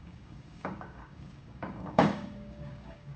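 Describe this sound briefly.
Metal clanks from a bench vise being worked while a Crown PTH50 pallet jack hydraulic unit is turned over in its jaws.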